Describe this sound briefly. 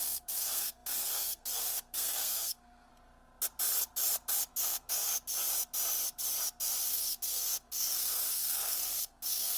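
Gravity-feed airbrush spraying paint in short, rapid hissing bursts as the trigger is pulsed on and off.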